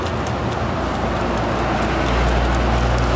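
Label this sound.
ambient noise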